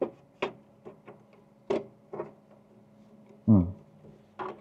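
Plastic clicks and clacks of drive trays being handled and slid out of the bays of a Synology NAS enclosure: a string of sharp clicks, a short falling slide about three and a half seconds in, and a quick cluster of clicks near the end.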